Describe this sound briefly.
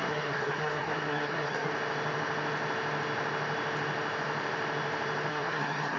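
Steady droning machine-like hum over even background noise, with a constant tone and a low band that pulses on and off.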